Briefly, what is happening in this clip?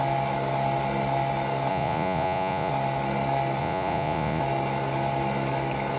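Nespresso Vertuo Next coffee machine brewing: a few light clicks.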